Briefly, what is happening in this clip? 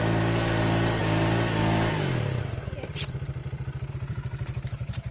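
ATV engine idling.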